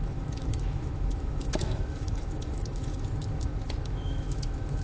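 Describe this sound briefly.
Old-kitchen ambience of an oven fire burning: a steady low rumble with scattered sharp crackles and clicks, and occasional light metallic clinks.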